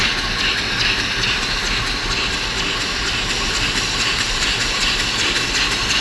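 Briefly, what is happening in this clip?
Model oscillating engine of Henry Maudslay's design running slowly on compressed air: a steady hiss of air through its rotary valve and exhaust, with a faint regular pulsing from the strokes.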